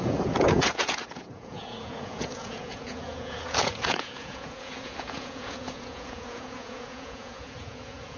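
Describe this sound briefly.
Honeybees buzzing around an opened hive, a steady faint hum.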